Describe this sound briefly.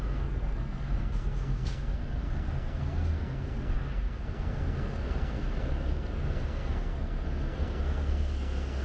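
Busy city-street road traffic: cars and buses running past in a steady, loud low rumble.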